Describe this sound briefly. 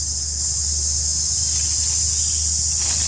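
Steady high-pitched insect drone, unbroken and even in level.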